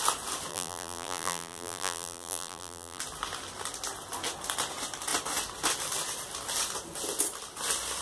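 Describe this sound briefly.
Plastic courier mailer bag being handled, crinkled and torn open by hand: irregular crinkling and crackling.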